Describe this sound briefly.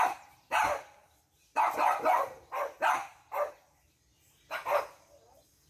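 Pug puppies barking during rough play.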